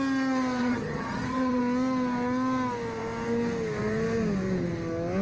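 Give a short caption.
Snowmobile engine at high revs on an uphill pull.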